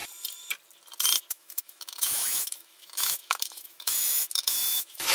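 Metal-cased audio switch box being handled and turned over on a desk: a string of short scrapes and knocks, separated by near-silent gaps.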